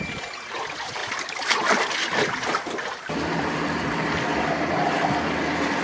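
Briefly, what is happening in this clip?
Water splashing and lapping around a small boat.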